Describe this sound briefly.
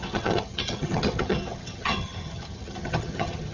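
Metal face-plate of a Vestax PMC-03A DJ mixer being fitted back over the fader and knob shafts by hand: light metallic clicks, taps and scrapes.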